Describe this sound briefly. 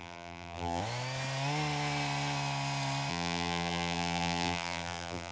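Two-stroke chainsaw cutting firewood logs.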